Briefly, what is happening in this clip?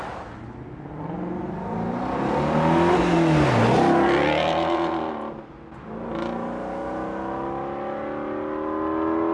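Ford Mustang Shelby GT350's V8.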